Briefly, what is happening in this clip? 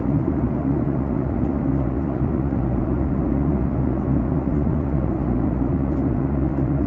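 Steady cabin drone inside a Boeing 737 MAX 8 during descent: engine and airflow noise, heaviest in the low range, with faint light clicks now and then.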